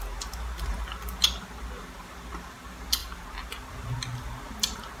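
Small, sharp clicks of someone eating at a table, about four distinct ticks spread a second or two apart, over a faint steady low hum.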